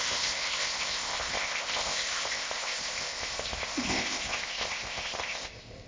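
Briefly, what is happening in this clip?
Fish pieces shallow-frying in oil in an aluminium wok: a steady sizzle with fine crackling pops, the pieces being moved and turned with a metal spoon.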